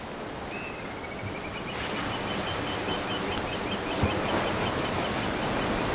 Soundscapes > Nature
Surf recorded from above and pretty near, in the old dock from Mollendo - Peru // Olas reventando, grabadas desde muy cerca, en la plataforma del antiguo muelle de Mollendo, en Peru
El muelle de Mollendo tiene una plataforma desde la cuál la gente suele hacer clavados, las olas pasan por debajo y pude grabarlas desde muy cerca Mollendo's dock has a platform that people use to practice diving. In winter, surf pass down the platform and I could record it from pretty near Recorded with the Zoom H6 with its MidSide microphone.
beach, close, dock, field-record, mid-side, ocean, sea, seagulls, surf, water, waves, winter